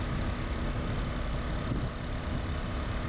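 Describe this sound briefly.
Small 49cc four-stroke engine on a motorized bicycle running steadily while riding, under heavy wind rumble on the microphone.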